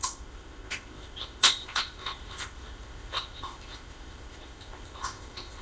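Hedgehog eating cat food from a bowl: faint, irregular crunching clicks, about a dozen, bunched in the first half and sparser later.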